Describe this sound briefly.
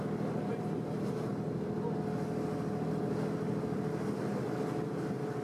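A harbour ferry's engines running with a steady drone, over wind and water noise on the open deck.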